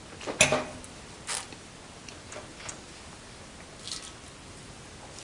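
A wine taster sipping red wine from a glass: a few short slurping and sucking mouth sounds, the loudest about half a second in, another about one and a half seconds in, and fainter ones later.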